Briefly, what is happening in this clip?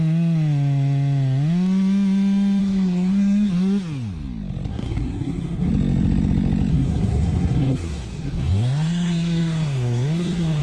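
STIHL gas chainsaw idling.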